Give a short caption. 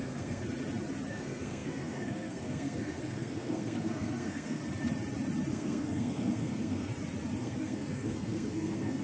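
A 12 kW radio-frequency belt-cleat welding machine running: a steady low hum throughout, with a thin high whine that comes and goes.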